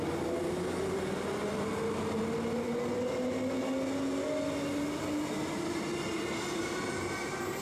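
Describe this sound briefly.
Transperth A-series electric multiple-unit trains running through the station over a continuous rumble of wheels on rail.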